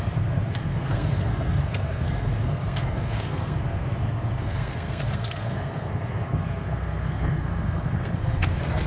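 Small fishing boat under way on the river: a steady low rumble with water rushing past the hull, and a few faint clicks.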